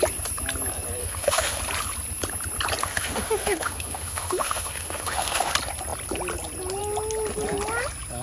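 Fish splashing and churning at the surface of a pond as they crowd in to snatch food from a hand, a busy run of small splashes and slaps of water. A voice calls out briefly in the second half.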